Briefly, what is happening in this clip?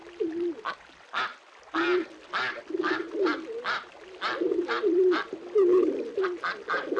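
Pigeons cooing continually, mixed with rapid runs of short calls from ducks quacking.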